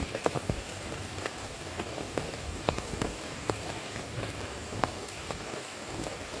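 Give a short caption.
Steady rain falling.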